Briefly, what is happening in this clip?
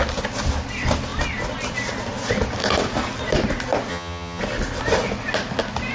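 A blade cutting and scraping through a cardboard box, with scattered sharp clicks, scratches and knocks as the box is handled.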